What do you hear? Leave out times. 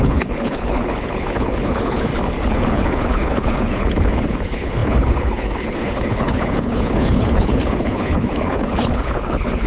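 Steady rush of wind buffeting the microphone and tyre noise from a mountain bike riding along a dirt trail, with a few sharp knocks from the bike over bumps.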